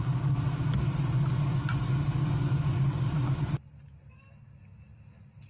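A loud, steady low mechanical rumble with a few faint clicks, which cuts off abruptly about four seconds in, leaving quiet room tone.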